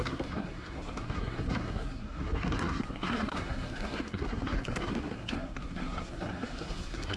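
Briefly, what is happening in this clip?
Mountain bike ridden along a dirt trail: a continuous rush of noise with frequent knocks and rattles as it goes over bumps.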